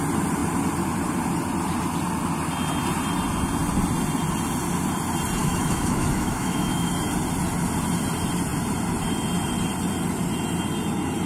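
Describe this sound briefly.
Tracked combine harvester running steadily while it cuts ripe paddy.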